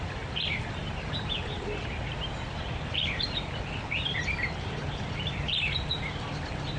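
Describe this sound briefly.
Lesser goldfinches chirping: many short, high chirps coming irregularly throughout, over a steady low background noise.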